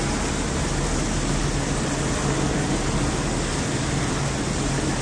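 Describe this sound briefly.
Steady city background noise: a constant low hum under an even hiss, with no distinct events.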